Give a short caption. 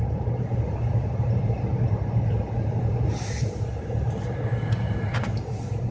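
Carrier 58PAV gas furnace's indoor circulating blower running steadily, a low even rumble with air hiss.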